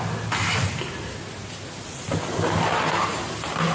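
Handling noises of a power adapter and its cords: a few clicks and knocks with a short rustling scrape about two seconds in as the adapter brick and cables are moved across the bench.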